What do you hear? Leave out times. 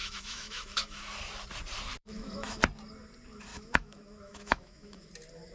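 A sponge scrubbing the inside of a cast-iron Dutch oven under a thin stream of water from a jug's tap, in quick rubbing strokes.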